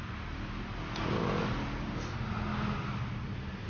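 A motor vehicle engine running nearby: a steady low hum that grows a little louder in the middle and then eases off.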